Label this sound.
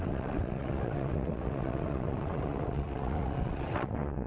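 kart engine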